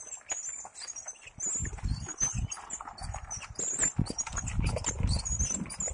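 A bicycle towing a homemade cart on bicycle wheels over a dirt path, with irregular rattling and knocks. From about one and a half seconds in, wind buffets the moving microphone in low gusts, and high chirps sound throughout.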